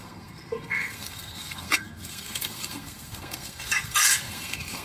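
Kitchen utensils knocking against a cooking pot: a sharp click about two seconds in and a louder, brief clatter about four seconds in.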